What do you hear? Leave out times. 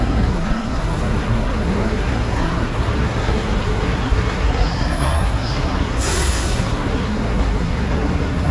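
Steady city road traffic.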